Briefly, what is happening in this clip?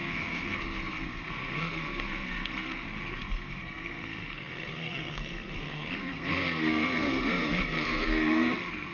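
Motocross bike engine, heard from its own onboard camera, revving up and falling back again and again as the rider accelerates and shifts along the track.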